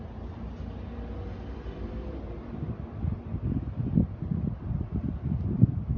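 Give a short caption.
Steady low background hum.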